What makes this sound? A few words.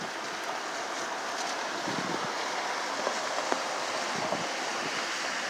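rain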